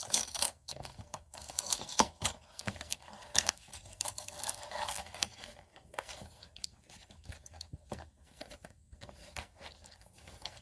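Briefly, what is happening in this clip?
Lego set packaging being torn open and handled. Several longer bursts of tearing and crinkling are broken up by small clicks and rattles.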